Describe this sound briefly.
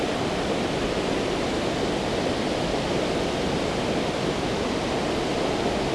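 Steady, even rush of water pouring over a river weir.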